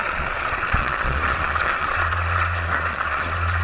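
Studio audience applauding, fading away. A steady low hum comes in about halfway through.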